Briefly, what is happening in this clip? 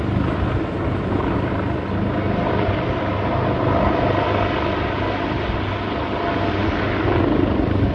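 Leonardo AW139 twin-turbine helicopter running on its helipad, rotor turning, a steady drone that grows gradually louder.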